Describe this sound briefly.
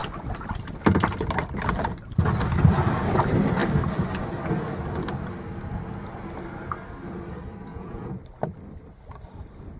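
Kayak being paddled on a lake: water splashing and dripping off the paddle, with irregular knocks.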